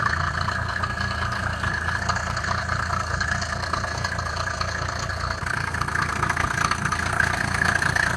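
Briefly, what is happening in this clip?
1988 Mercedes-Benz G-Class W460 300 TD turbodiesel engine idling steadily.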